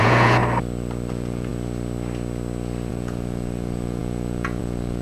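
Metal lathe running under power while a tap cuts threads in the workpiece, a loud, noisy machining sound over a steady hum that cuts off suddenly about half a second in. After that comes a quieter steady hum with a few faint ticks.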